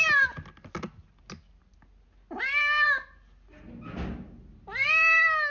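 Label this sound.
kitten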